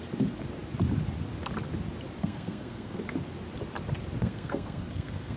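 Water lapping against a kayak hull in irregular low slaps, with a few light knocks and clicks.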